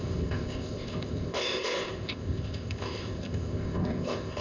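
Fork and soup spoon clinking and scraping against a bowl several times, the loudest strokes about one and a half seconds in and near the end, over a steady low background hum.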